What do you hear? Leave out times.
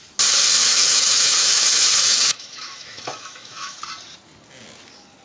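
Hot oil with whole spices sizzling in an aluminium cooking pot.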